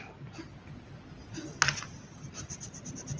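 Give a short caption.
Colored pencil scratching on paper. A few separate strokes come first.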